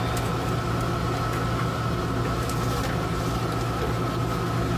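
Room air conditioner running with a steady hum and a faint high whine, with a few light clicks and taps as a plastic radio cabinet is turned over and handled.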